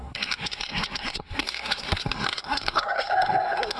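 Water sloshing and splashing inside a rolling hydro-zorb ball, with rapid crackling knocks from the plastic shell, starting abruptly. Near the end a rider inside gives three short, high, held yells.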